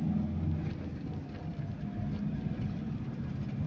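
Steady low rumble of a moving road vehicle, engine and tyre noise heard from inside the vehicle.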